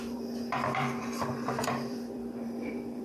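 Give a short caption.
A steady low hum in a small room.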